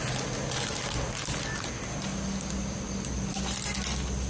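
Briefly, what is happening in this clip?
Thin clear plastic bag crinkling and rustling in short irregular crackles as it is handled and turned over.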